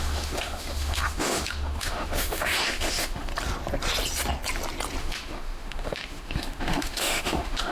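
Close-miked eating: biting and chewing roasted meat off the bone, a dense run of small clicks and crunches.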